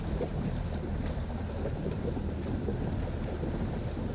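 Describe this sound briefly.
Outboard motor on an inflatable boat running steadily, with wind buffeting the microphone and choppy water slapping the hull.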